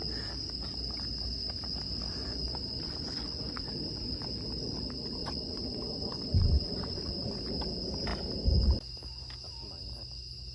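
Steady high-pitched chorus of night insects, with low noise underneath and two dull low thumps about six and a half and eight and a half seconds in; the low noise drops away after the second thump.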